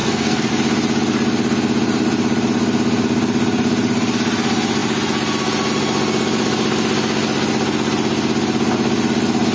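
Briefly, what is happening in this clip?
Vertical band sawmill running with a loud, steady drone while pine logs and boards are fed through the blade; the pitch wavers slightly.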